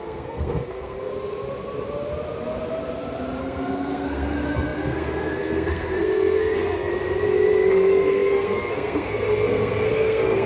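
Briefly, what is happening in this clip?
Seibu 2000 series electric train accelerating, heard from inside the car.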